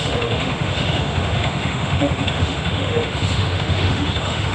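Outdoor ambience: a steady low rumble with faint, scattered short high chirps of small birds.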